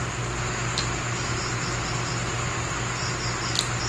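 Crickets chirping in short repeated pulses over a steady low hum, with two sharp clicks, one about a second in and one near the end.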